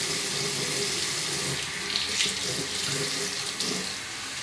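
Bathroom sink faucet running hot water into the basin, a steady hiss, with some splashing as a face scrub is rinsed off.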